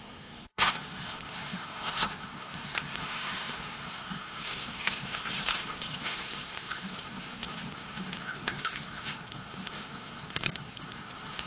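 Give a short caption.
A faint steady hiss.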